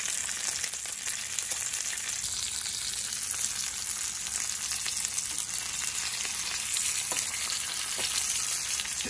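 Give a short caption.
Sesame-crusted bonito loin searing in hot avocado and peanut oil in a cast iron skillet: a steady sizzle, with a few light ticks.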